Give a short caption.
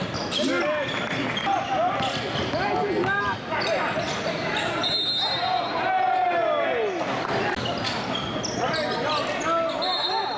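Basketball game sounds on a hardwood gym floor: a ball being dribbled, sneakers squeaking.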